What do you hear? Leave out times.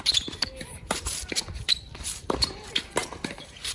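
Tennis rally on a hard court: the ball struck by racket strings and bouncing on the court, with feet shuffling between shots.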